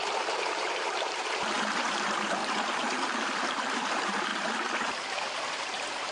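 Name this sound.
stream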